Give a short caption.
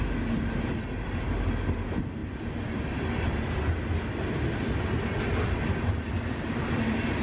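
Freight train of loaded tank cars rolling steadily past: a continuous rumble of steel wheels on the rails, with repeated clacks as the wheels cross rail joints.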